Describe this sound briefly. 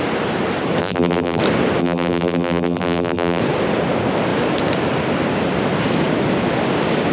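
A steady rushing outdoor noise with no pitch to it.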